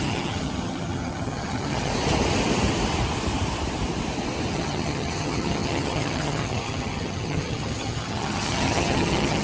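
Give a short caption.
Choppy lake waves breaking and washing up a sandy beach one after another.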